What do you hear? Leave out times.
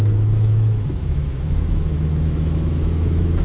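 The 1990 Peugeot 205 XS's 1.4-litre carburetted four-cylinder engine, heard from inside the cabin, pulling the car along and changing gear.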